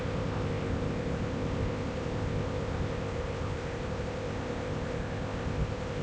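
A faint, steady, single pure tone near 500 Hz, held without change, over a low hum and an even background hiss.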